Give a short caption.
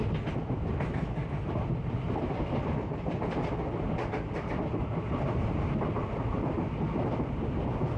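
Passenger train running on the track: a steady, loud low rumble with wheels clattering over rail joints.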